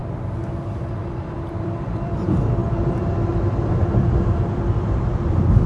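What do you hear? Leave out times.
Road noise of a car driving at highway speed, heard from inside the cabin.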